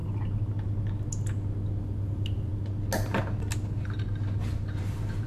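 Light taps and clinks of coffee-making by hand (cup, jug and machine parts being handled) over a steady low hum, with one sharper knock about three seconds in.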